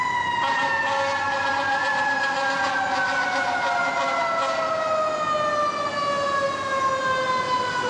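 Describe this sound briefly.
Fire truck's Federal Signal mechanical siren: it winds up to a wail.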